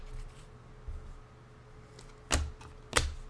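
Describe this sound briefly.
Sharp clicks and taps of stiff trading cards being handled and set down on a tabletop: a few spaced apart.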